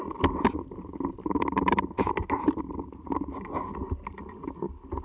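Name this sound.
speargun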